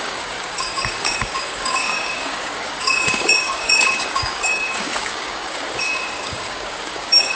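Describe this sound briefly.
Repeated bright metallic clinks, each ringing briefly on the same few tones, come in irregular clusters of a few strikes with short pauses between. Under them runs the steady rush of flowing water.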